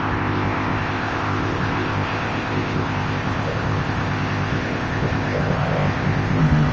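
Steady road traffic noise with a low vehicle engine hum that grows louder over the last few seconds, with faint voices underneath.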